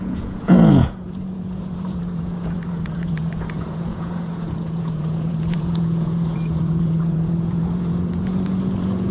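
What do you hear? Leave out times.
Electric trolling motor humming steadily.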